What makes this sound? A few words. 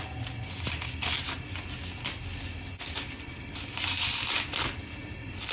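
dried seaweed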